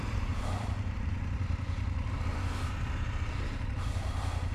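BMW F850GS Adventure's parallel-twin engine running steadily at low speed as the motorcycle rolls slowly, a loud low rumble.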